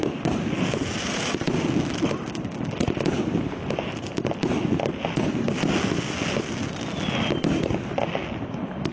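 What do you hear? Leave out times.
222-shot combination fireworks cake (Russkaya Pirotekhnika RS9236 'VecherInochka', 0.8" to 1.5" tubes) firing in rapid succession: a dense run of sharp launch pops and bursts.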